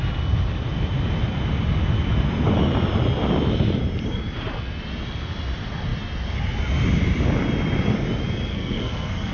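Wind rushing and buffeting over an action camera's microphone in paraglider flight, swelling and easing every few seconds, with a thin high whistle that wavers in pitch.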